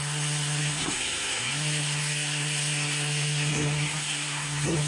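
SurfPrep 3x4 Electric Ray orbital sander with a foam interface pad running steadily while sanding the profiled edge of a painted cabinet door. Its hum drops in pitch briefly about a second in, then comes back up, with a few light knocks of the pad against the edge near the end.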